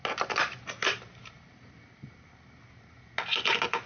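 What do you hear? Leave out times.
AA batteries clinking into the spring contacts of a plastic toy's battery compartment, with the plastic cover clicking and rattling as it is handled. Short scattered clicks and clatters.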